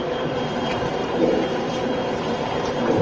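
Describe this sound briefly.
Auger-fed Vincent shredder and screw press running, its 1-horsepower electric motor and gearbox humming steadily with a few small clicks, as the auger takes in a hopper full of tomatoes.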